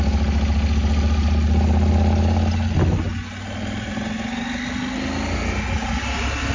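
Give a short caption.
Motorcycle engine running while riding.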